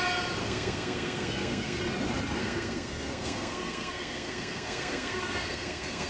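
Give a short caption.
Double-stack intermodal freight cars rolling steadily past close by: a continuous rumble and clatter of steel wheels on rail. High steady tones come and go over it.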